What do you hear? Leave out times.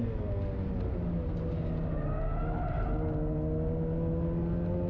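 Mazda MX-5 NB 1.8's four-cylinder engine at high revs, heard from inside the cabin, its note climbing steadily under throttle.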